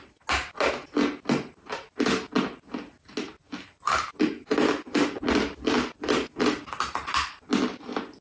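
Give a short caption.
Lumps of white chalk being bitten and chewed.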